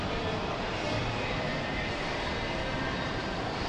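Steady ambience of a large shopping-mall atrium: an even, continuous roar of noise with no distinct events.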